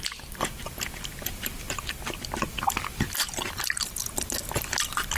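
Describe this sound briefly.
Close-miked eating of mung bean porridge: continuous wet chewing and mouth sounds, with clicks of a ceramic spoon in the bowl.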